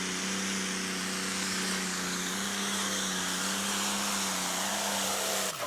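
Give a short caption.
Challenger pulling tractor's engine held at high revs under load during a pull.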